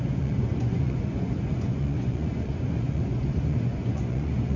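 Steady low rumble and hum of a wood-fired maple syrup evaporator running at the boil, its firebox blower fan going.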